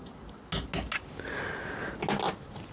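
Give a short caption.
Small steel scriber prying and scraping at the crimped metal tabs on the back of an old motorcycle ignition switch held in a steel vise. Sharp metallic clicks come in quick runs of three or four, with short faint scrapes between.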